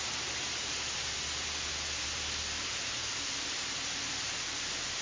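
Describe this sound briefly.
Grain pouring in a steady stream from a tipped hooklift container into a receiving pit: a continuous rushing hiss over a low, steady machinery hum.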